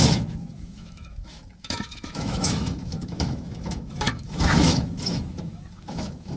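Hollow concrete blocks scraping and knocking as they are dragged across a pickup truck's bed and set down on a stack. The sound comes in irregular scrapes and knocks, loudest right at the start and again about four and a half seconds in.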